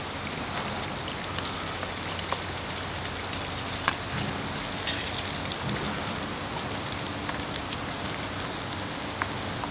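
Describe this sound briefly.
Food sizzling in a frying pan over a wood fire: a steady frying hiss with a few scattered clicks, as a wooden spatula stirs the food in the pan.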